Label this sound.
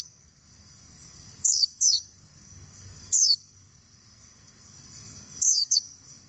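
white-eye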